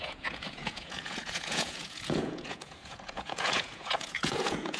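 Plastic packaging bags crinkling and rustling as parts are handled and unpacked by hand, with a few louder crackles, the loudest about two seconds in.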